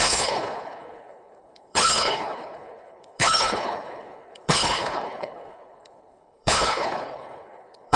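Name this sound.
pistol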